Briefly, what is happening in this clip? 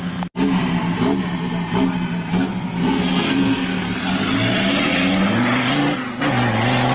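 Off-road vehicle's engine under hard throttle on a sand-dune climb.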